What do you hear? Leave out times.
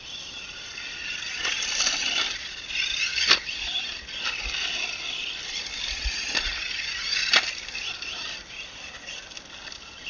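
Arrma 6S brushless short-course RC truck driving on a dirt track: the electric motor's high whine swells and fades several times as it accelerates and passes, with sharp clicks and knocks from the dirt and gravel.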